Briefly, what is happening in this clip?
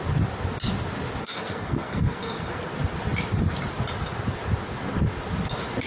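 Metal spoons clinking and scraping on plates as rice is scooped and eaten.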